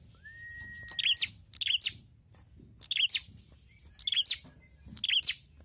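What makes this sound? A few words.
tailorbird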